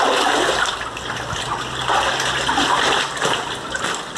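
Water splashing and sloshing as a wooden-framed hand net is swept through a small concrete fish tank, loudest in about the first second.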